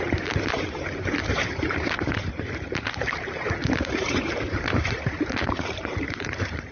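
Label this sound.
wading water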